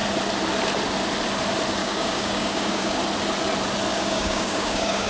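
Steady hum of a fishery lake aerator running, with an even hiss of churned, bubbling water.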